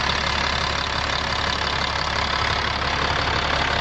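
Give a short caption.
Caterpillar C10 six-cylinder diesel of a Peterbilt 357 truck idling steadily.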